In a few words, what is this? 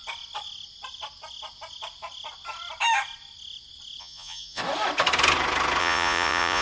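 rooster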